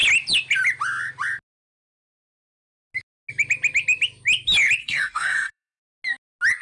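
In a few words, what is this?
white-rumped shama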